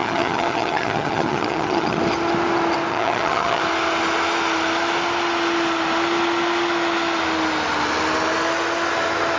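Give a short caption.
Case 450CT compact track loader's diesel engine running as the machine drives back and forth on its rubber tracks, with a steady whine over the engine noise.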